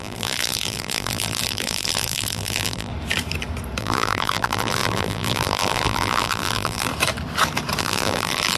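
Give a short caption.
Hands opening and handling a small cardboard toy-car box and its packaging: irregular crinkling, crushing and tearing, with occasional knocks.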